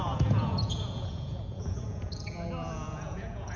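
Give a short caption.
Basketball bouncing on a hardwood court during live play, a series of sharp knocks as it is dribbled up the floor, under players' voices and calls in a large sports hall.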